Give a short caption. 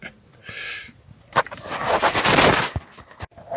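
Handling noise close to the microphone as the camera is moved.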